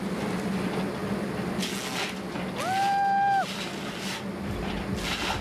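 Excavator running a hydraulic forestry disc mulcher, the disc spinning: a steady low engine drone under a rushing noise. About three seconds in, a clear whine rises, holds for under a second and drops away.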